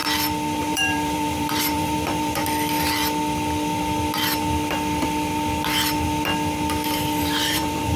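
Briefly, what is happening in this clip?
Metal spoon scraping and clinking against a stainless steel pot and a glass bowl while foam is skimmed off boiling split peas, in many small, irregular clicks.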